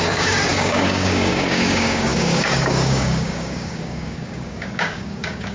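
A motor vehicle's engine running past on a nearby road, fading about three and a half seconds in. A few sharp clicks near the end.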